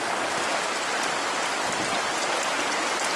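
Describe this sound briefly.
Fast-flowing stream rushing through a rock channel, a steady hiss of running water, with a few faint clicks.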